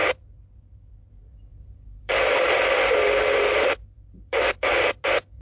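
Intek M-150 Plus CB radio's speaker opening its squelch on incoming transmissions, each burst of static hiss starting and cutting off sharply. A brief burst comes at the start, a longer one of about a second and a half follows about two seconds in, then three short bursts come in quick succession near the end, with the receiver silent between them.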